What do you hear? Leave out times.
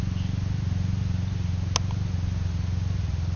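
Low rumble of wind buffeting the microphone, swelling and easing in gusts, with a few faint bird chirps now and then.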